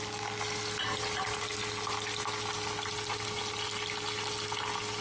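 Hot oil sizzling and crackling in a small saucepan as green chili rings, ginger and a dried red chili fry in it for a tarka, the spices infusing the oil. There is a slightly louder pop about a second in.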